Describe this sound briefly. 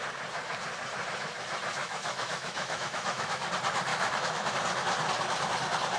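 Narrow-gauge steam locomotive working a train.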